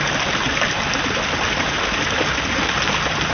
Märchenbrunnen (fairy tale fountain) at Von-der-Schulenburg-Park, Neukölln, Berlin
23 August 2012, ~20:00